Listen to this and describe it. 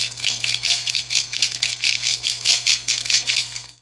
Sound effects > Objects / House appliances
FOODIngr-Samsung Galaxy Smartphone, CU Pepper Grinder, Grinding Nicholas Judy TDC
A pepper grinder grinding.
Phone-recording, grind, foley, pepper-grinder